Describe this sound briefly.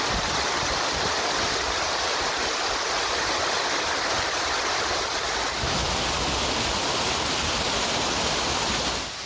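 Mountain stream rushing over rocks, a steady rush of white water, with some wind rumble on the microphone.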